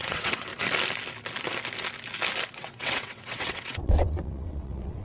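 Plastic packaging crinkling and rustling as it is handled, for about four seconds. Then, suddenly, the steady low rumble of a car's cabin takes over.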